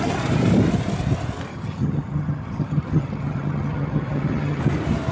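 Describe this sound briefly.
Electric RC monohull speedboat on a 3S LiPo running flat out, its motor whine gliding up and down in pitch.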